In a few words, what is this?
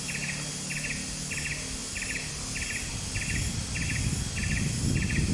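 insect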